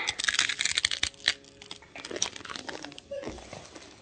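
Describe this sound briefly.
A child chewing a mouthful of noodles close to the microphone.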